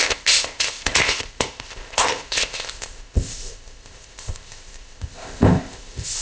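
Oracle cards being shuffled by hand: a run of irregular papery slaps and rustles, with two duller knocks, one about halfway and one near the end.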